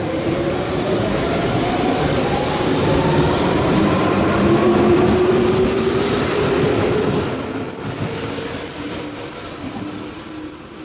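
A Hanshin electric train accelerating along the platform: its traction motors whine in two tones that climb steadily in pitch over wheel and rail noise. The sound fades away over the last few seconds as the train leaves.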